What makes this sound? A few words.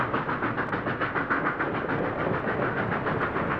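steam locomotive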